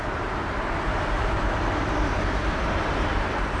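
Steady outdoor background noise, mostly a low rumble, with no single event standing out.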